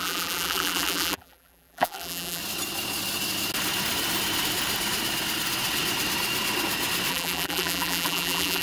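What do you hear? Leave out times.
Sharp, irregular taps of a hammer striking a centre punch on steel, marking out.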